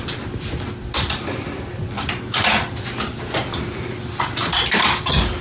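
Plastic toys being handled: a few scattered light clicks and knocks.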